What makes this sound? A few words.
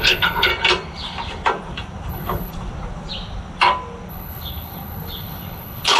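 impact wrench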